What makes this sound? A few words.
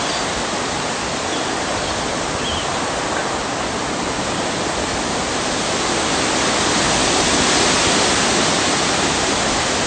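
wind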